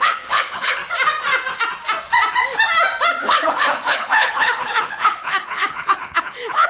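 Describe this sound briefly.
A woman laughing hard and uncontrollably, quick high-pitched peals one after another without a break.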